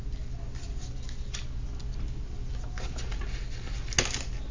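Pokémon trading cards being handled and flipped through: a few faint, short rustles and taps, the clearest near the end, over a steady low hum.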